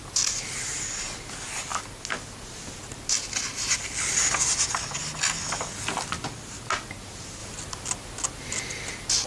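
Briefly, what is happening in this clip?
Pages of a comic book being turned by hand.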